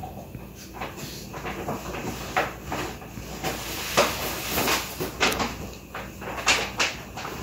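A dog moving about and nosing at something, making irregular soft knocks and scuffs, the loudest about three and a half seconds in.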